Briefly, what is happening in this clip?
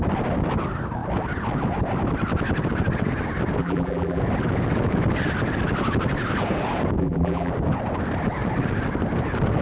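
Wind buffeting the microphone: a loud, steady rushing rumble.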